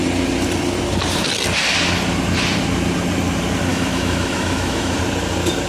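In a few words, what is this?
machine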